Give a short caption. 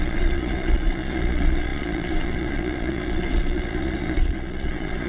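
Steady wind rush over a bicycle-mounted camera's microphone, with the tyres humming on coarse asphalt as the bike rolls along.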